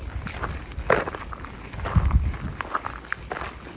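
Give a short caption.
Footsteps crunching on a gravel path at an irregular walking pace.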